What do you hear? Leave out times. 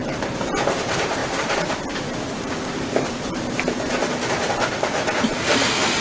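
Shaving brush working soap lather on a bearded face: a steady wet swishing flecked with fine crackles.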